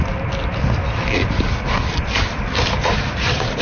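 Fillet knife scraping along the tough scaled skin of a tripletail fillet on a plastic cutting board as the meat is cut from the skin, in a run of short, irregular scrapes.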